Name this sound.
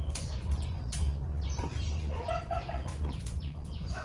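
chicken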